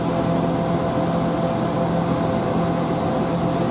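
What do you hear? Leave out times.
John Deere 9570 STS combine running steadily with its unloading auger engaged, shelled corn pouring from the auger into a truck box. The engine and machinery give an even drone with several steady tones.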